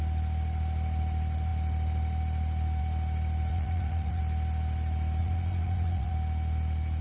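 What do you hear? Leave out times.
Passenger boat's engine running steadily: a deep, even hum with a thin steady whine above it.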